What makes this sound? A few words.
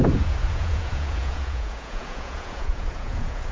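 canoe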